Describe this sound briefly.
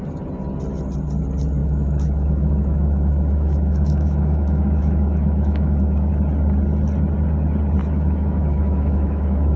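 Car driving, heard from inside the cabin.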